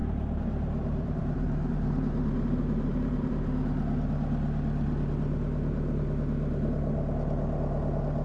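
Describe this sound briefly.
Bobcat 863 skid steer's diesel engine running at a steady speed.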